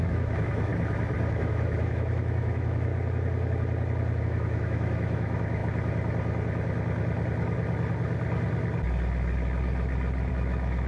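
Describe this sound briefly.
Supercharged 2006 Ford Mustang GT's 4.6-litre three-valve V8, with long-tube headers and aftermarket camshafts, idling right after a cold start, having sat for two weeks.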